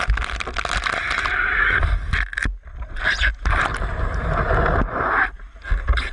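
Pool water sloshing, gurgling and splashing around a GoPro camera housing as the water gun it is mounted on is plunged under the surface and pulled back out. The rushing water noise is full of sharp clicks and is broken by two short lulls, about halfway through and near the end.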